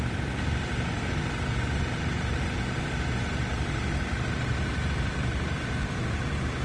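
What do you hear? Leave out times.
Diesel railcar train idling while standing at the platform, a steady low engine rumble.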